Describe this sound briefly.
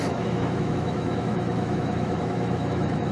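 Metal lathe running, its spindle turning a part held in a 5C collet while the tool cuts.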